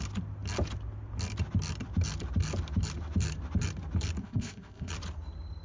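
Ratchet spanner clicking about twice a second as it runs the brass filler screw down into the convertible roof's hydraulic pump. The clicks stop about five seconds in.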